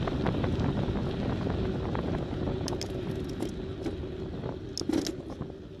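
Wind rushing over the microphone while travelling along a road, with rumbling road noise, gradually dying down. Two pairs of sharp clicks come a little past halfway and near the end.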